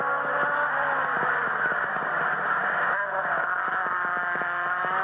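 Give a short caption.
A pack of sports-class saloon racing cars of up to 1800 cc running and accelerating together, several engine notes rising and falling over one another. The sound has the narrow range of an old recording.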